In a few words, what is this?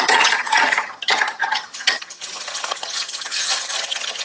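plastic bag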